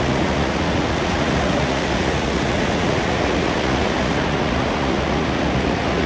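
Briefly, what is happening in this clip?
Heavy thunderstorm rain falling, a loud, steady noise that holds the same throughout.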